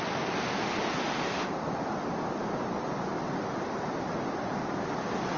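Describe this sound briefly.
White water rushing and splashing down a shallow cascade over rock slabs, a steady loud rush.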